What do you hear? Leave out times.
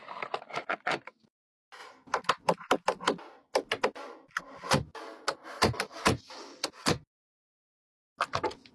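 Small magnetic balls clicking and clacking as rows and blocks of them are snapped onto a magnet-ball model: sharp clicks in quick clusters.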